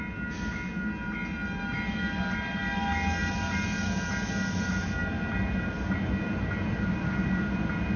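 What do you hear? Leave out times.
Light-rail train horn: one blast.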